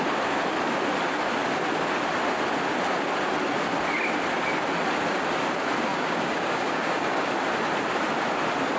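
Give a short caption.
Steady rush of running water, an even hiss with no change, broken by a few brief high chirps.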